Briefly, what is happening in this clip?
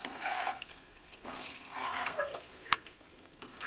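Metal spatula stirring and scraping a thick rice-and-coconut batter around a kadhai in irregular strokes.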